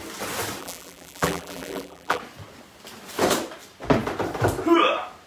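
Indistinct talking in a small room, with a few knocks or bumps, and a short rising vocal exclamation near the end.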